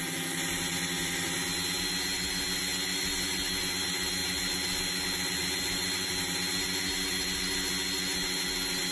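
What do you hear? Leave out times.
Scalextric Porsche 917K's Spanish-made RX electric slot-car motor running free with the rear wheels lifted.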